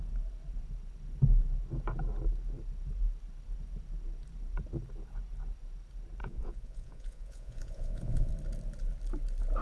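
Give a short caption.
Underwater sound picked up by a speargun-mounted camera: water sloshing and rumbling against the housing with irregular knocks as the spearfisher moves near the surface, fading to a quiet hiss with faint scattered clicks as he dives down along the reef.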